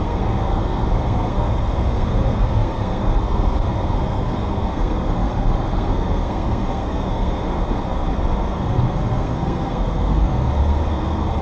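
Inside the cabin of an Audi S4 driving on a snow- and ice-covered road: a steady low drone from the supercharged V6 engine, mixed with tyre and road noise. The engine note grows stronger about ten seconds in.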